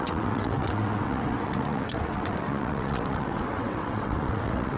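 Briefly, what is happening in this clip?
Steady low rumble of road traffic.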